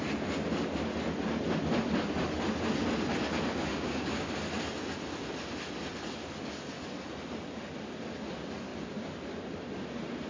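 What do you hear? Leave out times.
Freight train crossing a concrete rail bridge.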